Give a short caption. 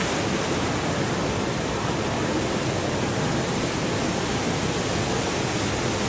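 Indoor waterfall: a column of water falling two storeys from the Rain Oculus's acrylic bowl and crashing into the whirlpool pool below, a steady, even rush.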